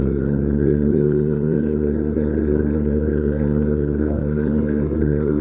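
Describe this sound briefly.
Sport motorcycle engine running at speed, its revs rising and falling several times.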